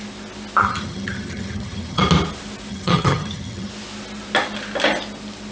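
A small metal measuring cup and a spoon clinking and knocking against each other and the glass mixing bowl as sour cream is scraped out. Two sharp pairs of knocks come a little over two seconds and about two and a half seconds in, with lighter clinks before and after.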